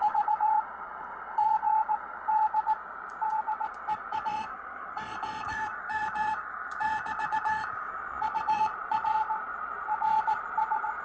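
Super RM RockMite QRP transceiver sounding Morse code: a single tone keyed on and off in dots and dashes, with clicks at the key strokes, over a steady hiss of receiver noise.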